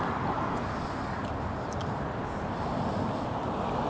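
Steady rushing noise of a Veteran Lynx electric unicycle rolling along a concrete sidewalk, tyre noise and wind on the microphone together, with no clear motor whine.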